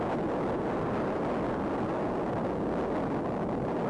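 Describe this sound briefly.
Wind buffeting the microphone of an eyeglasses-mounted camera on a moving bicycle, a steady, loud rushing noise with no distinct events.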